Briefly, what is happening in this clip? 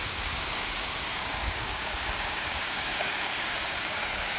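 Steady rush of a waterfall spilling down a rock bluff into a creek pool.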